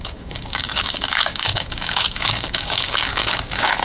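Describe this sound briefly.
Foil wrapper of a football trading-card pack being torn open and crinkled by hand.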